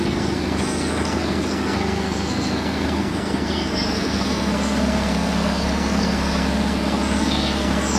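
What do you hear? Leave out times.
Small cabin cruiser's outboard motor running steadily underway, with birds chirping.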